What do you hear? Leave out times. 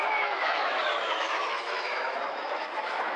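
A Kawasaki T-4 jet trainer's twin turbofan engines passing by.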